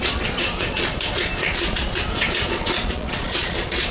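Fish fillets being seasoned in a metal roasting tray: a run of small, irregular dry clicks and crackles, about three or four a second, from pepper being ground or sprinkled over the fish.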